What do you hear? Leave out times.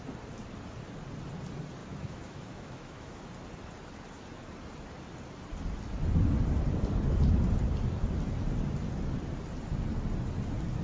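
Steady rain with rolling thunder.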